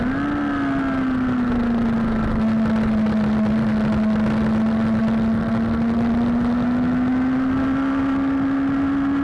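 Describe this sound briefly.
Sport motorcycle engine running hard at track speed, heard over heavy wind rush.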